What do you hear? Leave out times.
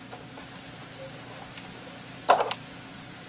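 Hands handling a Lego brick model: a few scattered plastic clicks and rustles.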